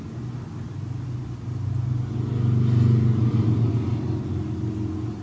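A low rumble over a steady hum, swelling about one and a half seconds in, peaking around the middle and easing off again.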